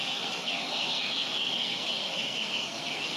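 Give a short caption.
Dawn chorus: many songbirds singing at once, a faint, dense wash of overlapping high chirps and trills.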